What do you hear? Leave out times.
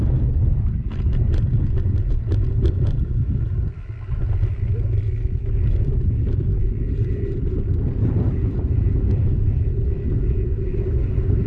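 Wind rumbling on the microphone of a camera on a moving mountain bike, with tyre noise and short rattling clicks from the bike over a rough dirt track.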